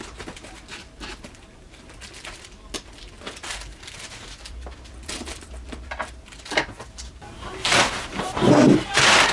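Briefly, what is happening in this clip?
Crinkling and rustling of plastic wrap and packing paper as a new handbag is unpacked and its stuffing pulled out.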